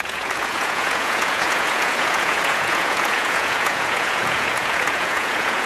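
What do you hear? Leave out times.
Wedding guests applauding.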